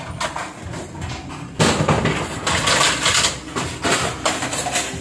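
Clicks and knocks of hard objects being handled and set down on a wooden table, with a sharp knock about one and a half seconds in and a run of rattling clicks near the middle.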